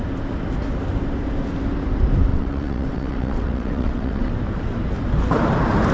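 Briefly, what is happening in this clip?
Steady road traffic on a busy multi-lane city street, heard from the pavement, with a low engine drone.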